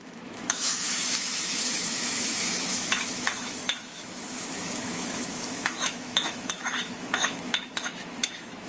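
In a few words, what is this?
sizzling oil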